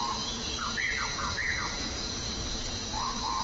Lane 水上, 桃米里, Puli Township - Birdsong
Birdsong, Dogs barking, Early morning, Faced with bamboo and woods